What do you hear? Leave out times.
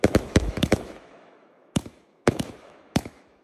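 Consumer firework cake (multi-shot battery) firing.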